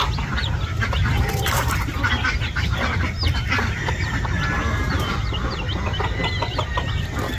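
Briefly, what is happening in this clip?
A Silver Phoenix game cross hen clucking softly and her chicks peeping while they peck at scattered corn, with frequent short calls and small pecking clicks over a low rumble.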